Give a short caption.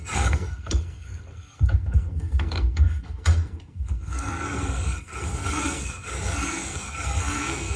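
Mira VG91 manual valve seat cutter's profiled three-angle cutter scraping the inlet valve seat of a Mini cylinder head as its handle is turned by hand, cutting the 30°, 45° and 60° angles at once.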